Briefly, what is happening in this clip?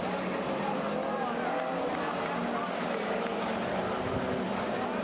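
Several stock car engines running and revving as the cars lap a dirt oval, their pitches rising and falling and overlapping, with voices mixed in.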